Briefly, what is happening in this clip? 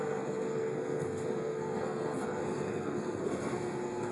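Irisbus Citélis 12 city bus with a Voith automatic gearbox, heard from inside the passenger cabin.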